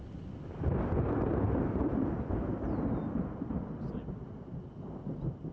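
Thunder from a nearby lightning strike: a loud rumble breaks in about a second in and rolls on, slowly fading over the following seconds.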